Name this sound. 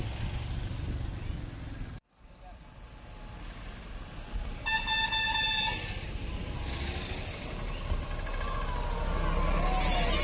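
car horn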